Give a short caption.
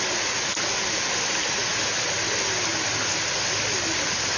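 A steady rushing noise, even and unbroken.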